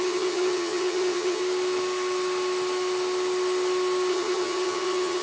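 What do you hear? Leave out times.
Table-mounted router running with a steady whine as a butcher block cutting board is fed into the bit to cut a finger groove.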